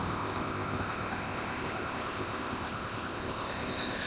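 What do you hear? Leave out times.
Road traffic passing close by over a steady low engine hum.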